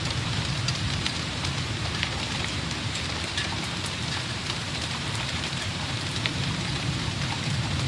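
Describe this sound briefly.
Steady thunderstorm rain falling, with many single drops ticking sharply close by.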